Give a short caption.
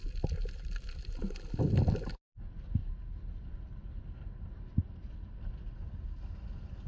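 Underwater action-camera sound: water sloshing and bubbling around a swimmer, with a few louder bubbling spells and clicks.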